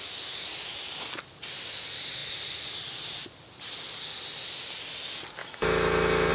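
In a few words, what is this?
spray gun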